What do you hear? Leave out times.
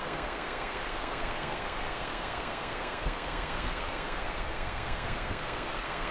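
Steady rushing of a waterfall, with a few faint low thumps.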